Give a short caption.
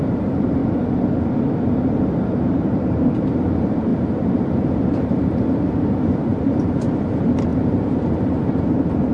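Airliner cabin noise in flight: a steady, even drone, strongest low in pitch.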